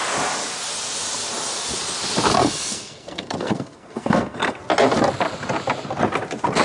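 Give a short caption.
Plastic inner fender splash shield being worked out of a pickup's wheel well: repeated sharp clicks and knocks of push clips popping and plastic liner flexing and knocking.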